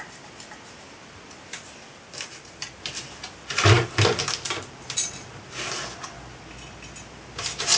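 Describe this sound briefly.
Small painted metal parts of a model traction engine being handled and fitted, with light clinks and scraping.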